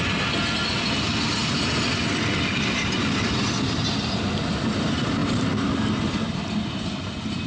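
Passenger train coaches rolling past close by, a loud steady rumble of wheels running on the rails, fading over the last couple of seconds as the last coach moves away.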